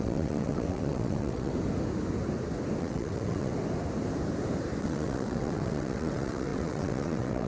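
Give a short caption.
Ocean surf washing in with wind buffeting the microphone: a steady, even rush of noise.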